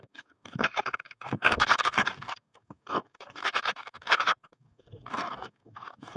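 Steel mason's trowel scraping and spreading wet cement mortar in a run of irregular strokes. The longest and loudest strokes come about two seconds in.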